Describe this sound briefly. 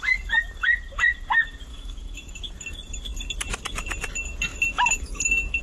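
Bells on podenco hunting dogs jingling as the dogs work through the crop.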